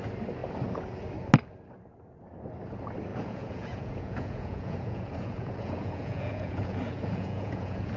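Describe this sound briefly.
Steady rush of wind on the microphone and water noise aboard a moving pedal boat, with a low steady hum underneath.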